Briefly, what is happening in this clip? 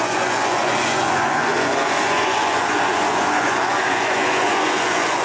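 A field of Super Street dirt-track race cars running around the oval, their engine notes rising and falling as cars pass.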